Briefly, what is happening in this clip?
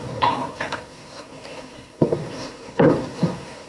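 Wooden rolling pin knocking and rolling on a wooden board as dough ropes are flattened: a string of irregular knocks, about a dozen, with short rubbing sounds between them.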